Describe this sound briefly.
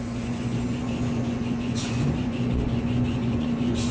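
Kitchen towel paper rewinding line running.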